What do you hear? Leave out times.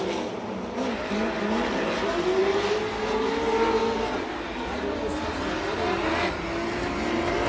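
Two drift cars sliding in tandem, their engines revving hard and the pitch rising and falling again and again through the run.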